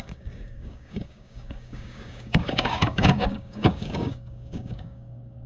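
Handling noise of a small action camera held in the hand: clicks, taps and rubbing right at its microphone, loudest and busiest from about two and a half to four seconds in, over a steady low hum.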